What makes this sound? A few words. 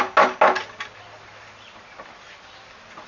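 hammer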